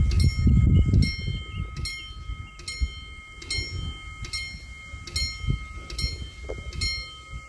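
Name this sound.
crossing bell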